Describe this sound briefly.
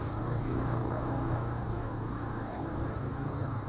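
Quad (ATV) engine running steadily on a trail ride, holding an even speed, over a constant rushing noise.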